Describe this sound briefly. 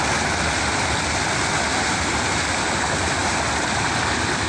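Stream water pouring over a low rock ledge: a steady rush of running water close to the microphone.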